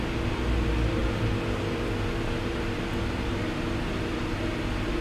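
Steady low hum and hiss of kitchen background noise, even throughout, with no distinct sizzle or clatter standing out while beaten egg sets over long beans in a frying pan.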